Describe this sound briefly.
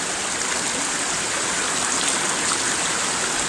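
Steady rush of running water from a stream.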